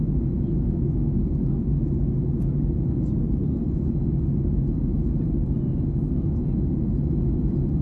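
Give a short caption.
Steady cabin noise of a Ryanair Boeing 737 in flight, heard at a window seat: an even, deep rumble of jet engines and airflow.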